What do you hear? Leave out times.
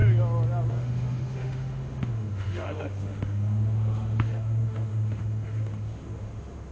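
A few sharp thuds of a basketball on an outdoor asphalt court.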